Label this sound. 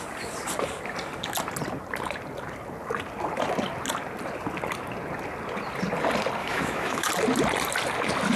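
sea waves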